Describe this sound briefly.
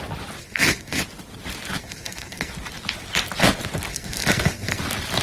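Padded mailer envelope being torn open by hand: a string of irregular tearing and crinkling rustles.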